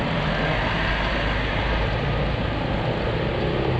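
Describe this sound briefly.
City street traffic heard from a moving bicycle: motorcycles and cars running alongside and passing, a steady mix of engine hum and road noise.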